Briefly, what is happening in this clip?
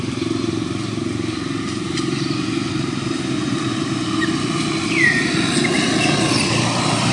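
A small engine running steadily at an even pitch.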